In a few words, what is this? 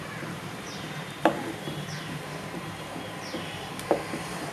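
spoon stirring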